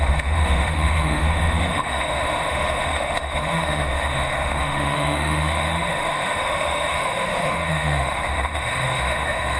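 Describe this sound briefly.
Competition car's engine heard from inside the cockpit, running hard. The revs climb and drop again and again as the car accelerates, lifts and changes gear.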